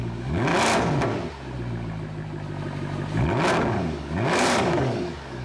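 Mercedes-AMG M156 6.2-litre V8 idling through an Eisenmann race exhaust, with three quick throttle blips that rise and fall in pitch: one about a second in, then two more about a second apart midway through. The engine is warming up on freshly installed cams, tappets and hardened cam phasers.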